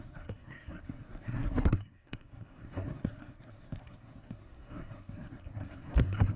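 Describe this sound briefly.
Spinning reel being wound in on a sea-fishing rod, under a steady low rumble.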